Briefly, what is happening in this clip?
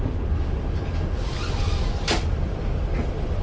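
Steady low rumble of air and machinery inside an Airbus A380 cabin.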